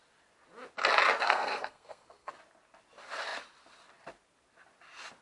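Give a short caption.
Large sheets of scrapbook paper rustling and sliding against each other as they are handled and laid down, in several short bursts.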